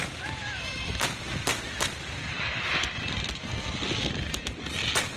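Fireworks display: aerial shells bursting in about half a dozen sharp bangs at irregular intervals, over a continuous low rumble.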